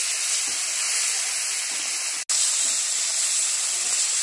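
Small marinated fish sizzling steadily in hot oil in a kadai, a constant frying hiss as they cook. The sound cuts out for an instant about halfway through.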